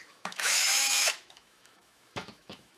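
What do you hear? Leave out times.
Power drill with a Torx bit backing screws out of a plastic vacuum cleaner housing.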